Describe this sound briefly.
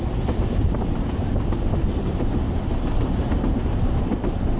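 Steam-hauled narrow-gauge train running along the line, heard from an open-air carriage: a loud, steady low rumble of the carriage on the rails, with scattered irregular clicks from the wheels.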